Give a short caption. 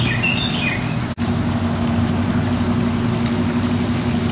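Outdoor ambience of insects buzzing steadily, over a low hum, with a few brief dropouts.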